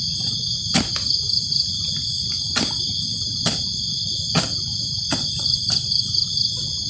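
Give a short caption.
Steady high-pitched insect chorus, crickets or cicadas, swelling into pulsing stretches now and then. Scattered sharp clicks and knocks sound over it.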